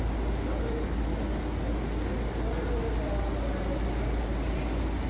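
Marcopolo G8 double-decker coach's diesel engine running as it pulls slowly across the yard. It is a steady, even low rumble with no sudden events.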